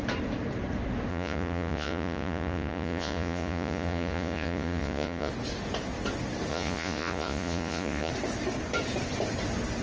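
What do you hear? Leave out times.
Rice being stir-fried in a wok over a high gas flame: a metal spatula scraping and clanking against the wok in quick, irregular strokes, over continuous sizzling and a steady low rush. This is crab fried rice being wok-fried over very high heat.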